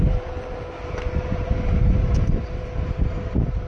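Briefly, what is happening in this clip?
KTM 690 Enduro R single-cylinder engine running at steady low revs, with a steady whine, and irregular low wind buffeting and thumps on the microphone.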